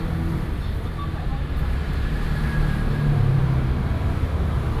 Minzhu Rd., East Dist., Hsinchu City - Walking on the road
Vegetable market, motorcycle, The sound of vendors